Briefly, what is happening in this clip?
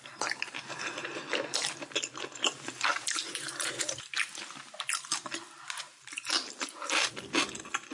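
Close-miked eating of spicy stir-fried glass noodles and seafood: continual wet chewing and lip smacks, with three longer, louder airy slurps.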